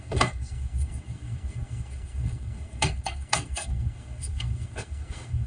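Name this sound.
screwdriver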